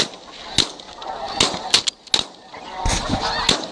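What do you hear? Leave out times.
A large flock of snow geese calling, a dense continuous din of high honks.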